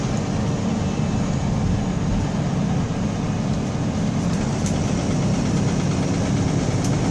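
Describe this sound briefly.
Diesel engine of a MAN single-decker bus running steadily, heard from inside the passenger saloon.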